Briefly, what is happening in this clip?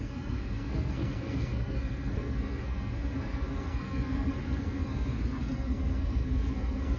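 Low, steady train rumble heard from inside a Class 450 electric multiple-unit carriage standing at a station platform.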